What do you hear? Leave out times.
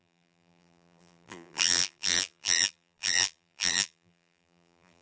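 Sun conure screeching.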